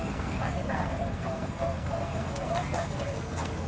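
Soft hoofbeats of a palomino pony trotting in sand arena footing, a few distinct strikes standing out in the second half.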